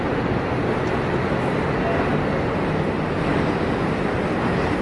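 Steady low din of a Shinkansen station platform: a continuous hum and rumble, with a train standing alongside, and no single sound standing out.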